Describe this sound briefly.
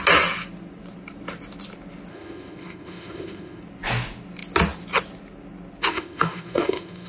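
A knife blade scraping and cutting through packing tape on a cardboard parcel, in scattered short strokes.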